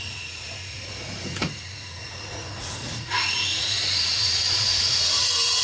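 A high-pitched whine that slowly sinks in pitch, broken by a sharp click about one and a half seconds in. About three seconds in it starts again low, rises quickly to a steady high pitch and grows louder, over a steady low hum.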